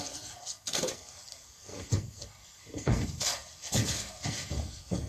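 Footsteps thudding and knocking on the wooden joists and boards of an attic floor, irregular, about one step a second, with a few lighter wooden knocks.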